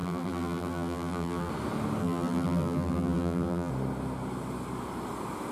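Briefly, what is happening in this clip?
Mixed road traffic driving past: engines of cars, motorcycles, trucks and a bus, with tyre noise, rising and falling gently as vehicles come and go.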